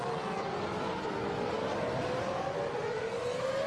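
A 2007 McLaren-Mercedes Formula One car's 2.4-litre V8 engine at high revs as the car passes the camera. Its pitch dips about a second in, then climbs steadily as the car accelerates away.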